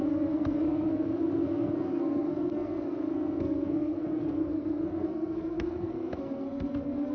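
A pack of open-wheel race cars running through a corner at speed. Several engine notes overlap into a loud, continuous drone that slowly rises in pitch, with a lower note taking over near the end.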